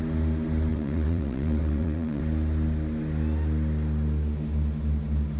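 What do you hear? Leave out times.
Twin Wright R-1820 nine-cylinder radial engines and propellers of a Grumman Albatross amphibian, heard loud from inside the cockpit, running under power with a steady throbbing beat between the two engines.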